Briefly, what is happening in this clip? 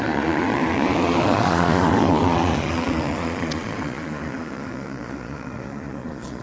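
Road traffic.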